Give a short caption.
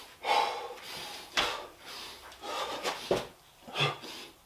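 A man breathing hard through a set of burpees.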